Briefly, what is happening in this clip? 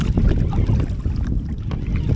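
Small waves lapping at a sandy shore.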